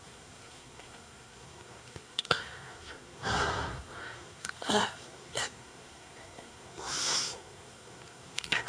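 A person's quiet breathing and mouth noises: a few sharp clicks, short noisy breaths, and a hissing breath out near the end.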